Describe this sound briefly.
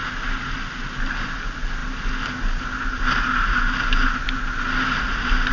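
Skis or board scraping continuously over groomed snow during a downhill run, mixed with wind noise on the camera's microphone; the loudness rises and falls with the turns.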